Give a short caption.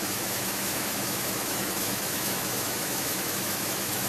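1969 Pontiac GTO Judge's 400 V8 idling steadily.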